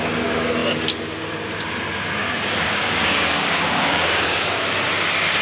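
Road traffic noise, with a vehicle engine humming steadily; a single sharp click about half a second in.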